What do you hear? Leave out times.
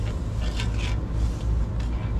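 A metal spatula scraping and clinking against a hot griddle pan as melted spread is pushed across it, in a few short scrapes and clinks over a steady low hum.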